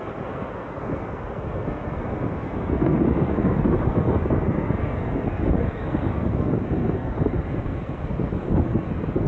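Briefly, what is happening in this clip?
Jet airliner's engines passing close by.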